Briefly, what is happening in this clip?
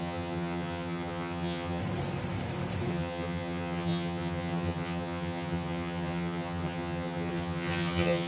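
Egg-dipped bread slices sizzling in hot oil on an iron tawa: a steady frying hiss over a low hum. A few light clicks of a metal spoon against the pan.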